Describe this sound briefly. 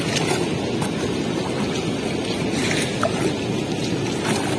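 Small waves lapping and washing against the shore in a steady wash of water, with a few faint clicks.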